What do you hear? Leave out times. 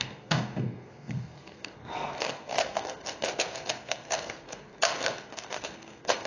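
An F-II 3x3 speedcube's plastic layers clicking and clacking as it is turned quickly by hand, in long dense runs of rapid turns.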